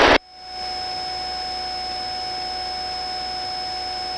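Helicopter crew intercom audio: a voice cuts off suddenly at the very start, then a steady hiss with a few faint, constant whine tones and no one talking.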